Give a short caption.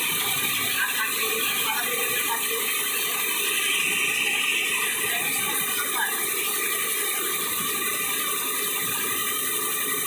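Multi-head computerised embroidery machine running, its row of needle heads stitching together in a steady mechanical clatter.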